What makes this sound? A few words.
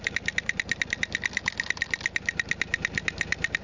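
wind-up toy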